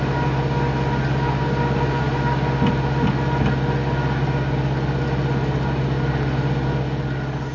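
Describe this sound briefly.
Diesel engine of a Klemm KR 806-3GS anchor drilling rig running steadily at a constant pitch, powering the rig's hydraulic pumps.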